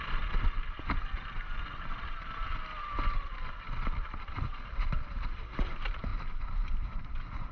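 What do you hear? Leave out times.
Talaria Sting electric dirt bike riding over a rough dirt trail: wind buffeting the microphone.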